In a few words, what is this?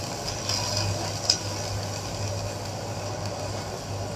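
stirring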